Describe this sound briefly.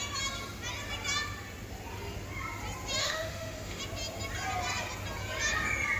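Young children playing, their high-pitched voices calling, chattering and squealing over one another, over a steady low hum.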